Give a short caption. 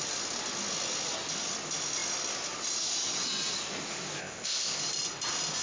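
Automated stylus marking machine engraving serial numbers into golf iron heads: a dense, rapid buzzing chatter of the pin striking metal.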